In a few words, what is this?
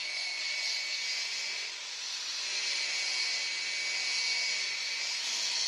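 drill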